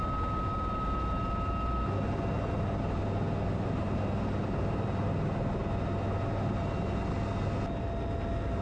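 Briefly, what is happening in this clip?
UH-1Y Venom helicopter's twin turboshaft engines and rotor running steadily at close range.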